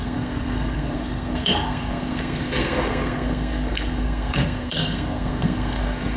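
A fork clinking and scraping against a plate while eating: a few sharp clinks, the loudest about four and a half seconds in, over a steady low hum.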